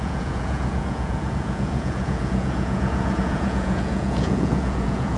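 Engine running steadily at idle: an even, low hum that holds throughout.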